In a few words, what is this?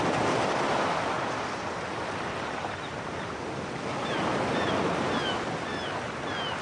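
waves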